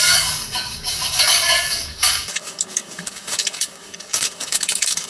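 A knife scraping around the inside edge of a pie dish to loosen a baked pie, followed by scattered clinks and knocks of the dish against a plate as the pie is turned out, with one sharper knock near the end.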